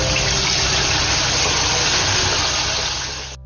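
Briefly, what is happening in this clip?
Turmeric-marinated chicken pieces sizzling in hot oil in a wok as more pieces are dropped in by hand.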